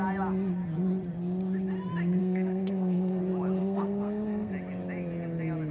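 Super 1650 class off-road race buggy engine held at a steady high note, its pitch creeping up, then falling away about four and a half seconds in as the throttle eases off.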